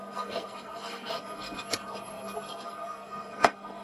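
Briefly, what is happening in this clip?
Vacuum hose sucking sawdust off a freshly routed wooden board.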